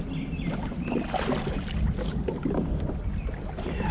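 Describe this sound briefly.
Wind buffeting the microphone and small waves lapping against the boat's hull, with scattered short knocks and splashes as a hooked walleye is brought up alongside.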